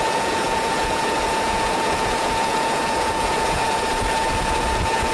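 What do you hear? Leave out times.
Steady aircraft engine and airflow noise heard from aboard, with a constant high whine running through it.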